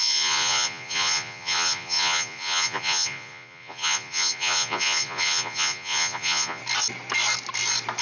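Table saw blade cutting a groove in the end grain of a pine board in repeated short passes: a run of quick rasping cuts, about two or three a second, over the steady hum of the saw, with a brief pause midway.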